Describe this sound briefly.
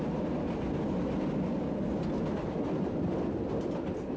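Hiroshima tram running along the track, heard from inside the driver's cab: a steady rumble of wheels on rail with irregular clicks as the wheels pass over rail joints.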